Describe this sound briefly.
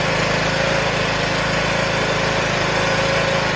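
Husqvarna riding mower's engine running steadily as the mower is driven down a trailer ramp and across the grass.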